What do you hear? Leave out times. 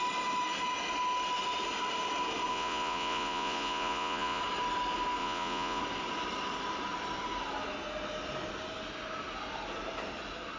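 Kawasaki R142A subway train pulling out of the station. Its electric propulsion whine holds one steady high tone.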